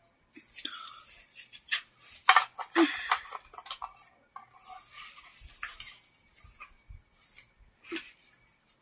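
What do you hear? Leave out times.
Trading cards and paper being handled and sorted on a carpet.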